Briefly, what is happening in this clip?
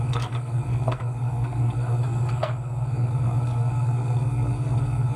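Air-conditioner condensing unit running with a steady, loud low hum. A few light clicks and knocks sound over it now and then.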